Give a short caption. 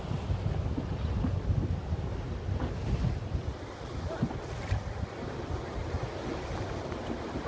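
Wind buffeting the microphone over the wash of choppy sea water, a rough steady rumble.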